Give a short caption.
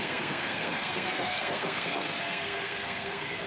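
Electric locomotive and passenger coaches passing close by on the next track.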